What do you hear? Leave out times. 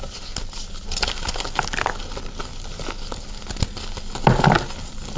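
Hands squeezing and crushing lumps of reformed gym chalk in loose chalk powder.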